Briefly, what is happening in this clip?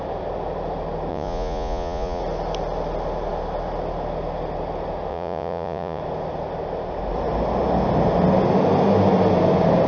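Diesel multiple units idling under the station roof, a steady engine hum.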